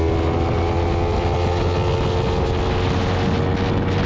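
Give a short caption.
Motorcycle engine running at cruising speed, with wind rushing over the microphone.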